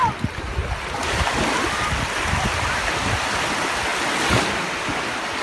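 Small sea waves washing over the shallows at the shoreline, a steady rush of surf, with a brief knock about four and a half seconds in.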